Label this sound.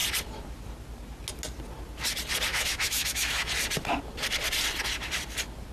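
paintbrush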